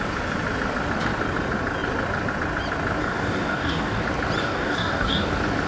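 Steady hum with a constant high whine from a parked 8500 series electric train's onboard equipment. Small birds chirp several times from about two seconds in.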